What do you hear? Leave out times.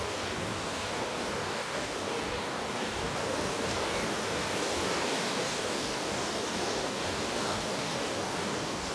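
Sea surf.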